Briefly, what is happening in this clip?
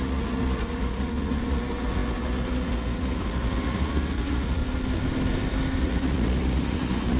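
Kawasaki Ninja ZX-6R inline-four engine pulling hard as the bike accelerates, heard over steady wind noise. Its pitch climbs slowly.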